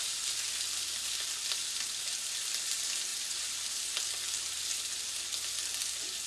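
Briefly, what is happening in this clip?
Whole fresh sardines sizzling and crackling in a hot, lightly oiled cast iron pan on a high flame; the fish are still a bit wet, so the oil spits. A steady sizzle, with a few sharp knocks.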